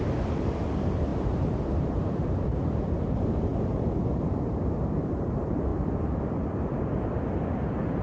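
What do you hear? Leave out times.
Ocean surf breaking and washing up a sandy beach, a steady low rush with wind buffeting the microphone.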